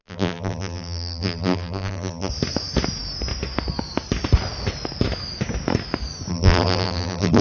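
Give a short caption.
Fireworks going off in quick succession: many high whistles overlap, each one falling in pitch, among frequent sharp bangs and pops, a handful of them much louder than the rest. The sound starts after a brief moment of silence.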